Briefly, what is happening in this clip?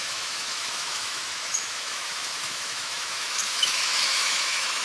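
Lego trains running on plastic track: a steady whirring rush from the motors and wheels, with scattered light clicks.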